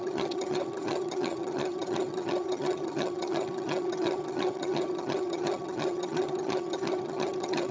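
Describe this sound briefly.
Electric home sewing machine running steadily while stitching a zigzag seam through folded cotton: a constant motor hum with a fast, even clatter of needle strokes.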